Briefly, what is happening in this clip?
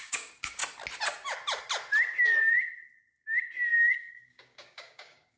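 Indian ringneck parakeets chattering in fast runs of short repeated notes, in bursts with short pauses. The chatter is broken by whistles.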